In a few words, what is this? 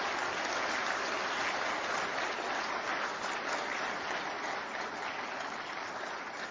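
audience applause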